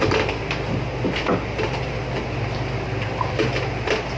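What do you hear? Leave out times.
Eating sounds of a deep-fried frog meal: a scattering of short, irregular clicks and crackles from chewing and handling the food, over a steady low hum.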